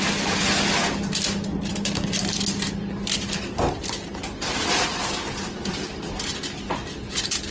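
Food-preparation clatter: scattered light clicks and knocks of utensils and dishes. A steady low hum runs underneath and stops with a knock about three and a half seconds in.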